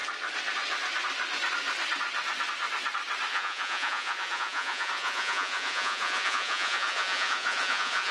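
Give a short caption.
Model trains running on the layout's track: a steady running noise of motor and wheels on rail.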